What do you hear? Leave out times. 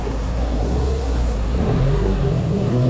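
Large adventure motorcycle's engine running under load as it climbs a rocky bank.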